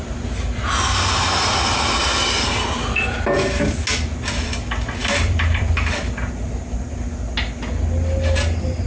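Steel oil pan from a Turbo 350 automatic transmission, full of fluid, being handled and set down: a rushing, shushing noise for about two seconds, then a scatter of sharp clanks, knocks and scrapes of the sheet-metal pan.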